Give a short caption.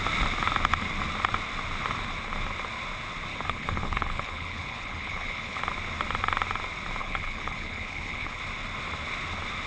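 Ford F-150 pickup driving along a sandy dirt trail: a steady rush of wind and tyre noise, picked up by a camera on the hood. A few short knocks come from the rough track.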